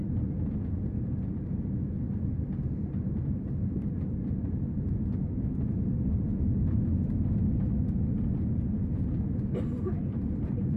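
Cabin noise inside an Airbus A330 on approach to land: a steady low rumble of engines and airflow with a steady hum running through it, growing a little louder about halfway through.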